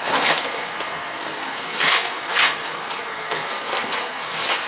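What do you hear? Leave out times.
Packing tape being pulled off and the foam protective wrap rustling as a new iMac is unwrapped: about six short tearing rasps, spread unevenly, over a faint steady hum.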